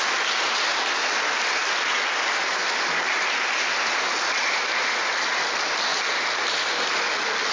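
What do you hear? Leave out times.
A crowd applauding, steady and sustained clapping.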